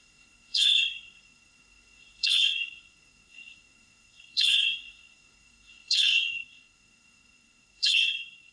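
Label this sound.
budgie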